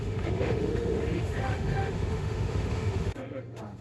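Motorcycle engine idling, a loud low rumble with people's voices over it, which stops abruptly about three seconds in, leaving only quieter talk.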